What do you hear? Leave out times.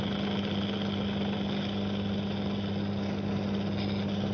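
Pedestal drill motor switching on and running with a steady hum, spinning a motorbike exhaust valve in its chuck.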